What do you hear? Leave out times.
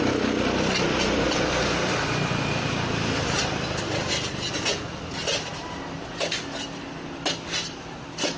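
Shovel blade digging into dry, sandy ground for a foundation trench.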